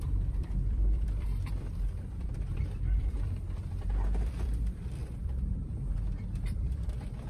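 Inside the cabin of a lifted four-wheel-drive van on oversized tyres driving over deep snow: a steady low rumble of engine and tyres, with the cabin rattling and creaking over the bumps. It cuts off abruptly near the end.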